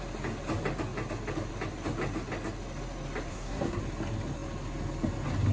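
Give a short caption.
Side-loader garbage truck's diesel engine idling steadily while its automated arm grabs, lifts and tips wheelie bins into the hopper, with several bursts of clattering and thuds as bins are emptied.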